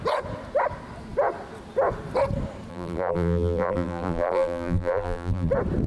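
Belgian Malinois barking repeatedly, about two barks a second, with a short break a little past the middle of the sequence.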